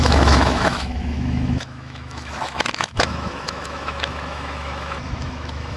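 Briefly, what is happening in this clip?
A car tyre rolls slowly over soft and plastic-wrapped objects on asphalt and crushes them, with crackles, crunches and sharp snaps over the steady low hum of the car's running engine.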